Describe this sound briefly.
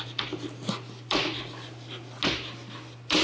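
White chalk writing on a green chalkboard: a series of light taps and short scratchy strokes as the letters are formed.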